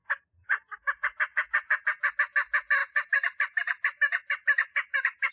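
Female chukar partridge calling for a mate: a few spaced clucking notes that quicken after about a second into a fast, even run of about five notes a second.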